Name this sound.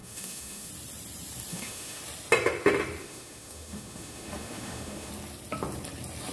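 frying pan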